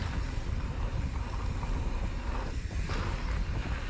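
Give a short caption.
Wind buffeting the microphone of a mountain bike's helmet or handlebar camera, with knobby tyres rolling over loose dirt during a fast descent. Scattered light clicks and rattles come from the bike.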